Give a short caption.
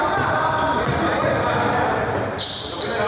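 A basketball bouncing repeatedly on a hardwood court during play, with voices calling out, echoing in a large hall.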